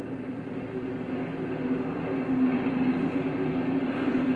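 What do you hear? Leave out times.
Film soundtrack of engine and traffic noise played over a hall's loudspeakers.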